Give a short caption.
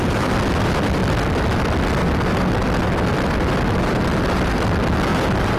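A car driven at speed on a track: a steady engine note under loud, constant wind rush and buffeting on a small keychain camera's microphone.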